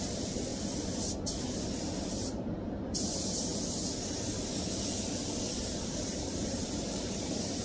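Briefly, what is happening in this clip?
Automotive paint booth running with a steady rumble under the hiss of a gravity-feed spray gun's air as paint is sprayed.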